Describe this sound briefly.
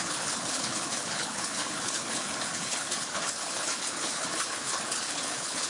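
Hailstorm downpour: hail and rain pelting down steadily, a dense hiss of countless small impacts.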